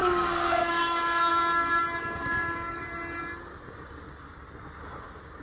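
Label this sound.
train horn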